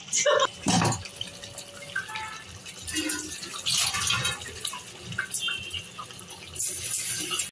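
Thick jackfruit-and-potato curry gravy bubbling and spluttering as it simmers in a metal kadai, with a knock of a metal spatula against the pan about half a second in. The sound cuts off abruptly near the end.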